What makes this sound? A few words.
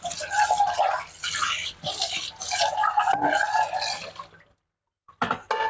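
simmering sauce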